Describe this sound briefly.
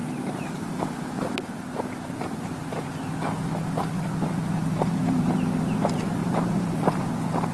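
Footsteps crunching on a dirt and gravel road at a walking pace, irregular short crunches over a low steady background.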